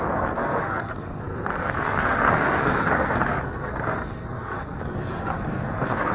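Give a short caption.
Rushing airflow over the onboard camera of a radio-controlled glider in flight, with no motor running, swelling and easing as the plane swoops and turns.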